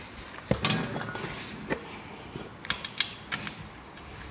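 Light metallic clicks and clinks, about six scattered over a few seconds, as a motorcycle engine's oil drain nut and its washer are handled and threaded back in by hand.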